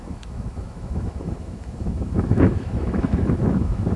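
Wind buffeting the camera's microphone, a gusting rumble that grows stronger about halfway through.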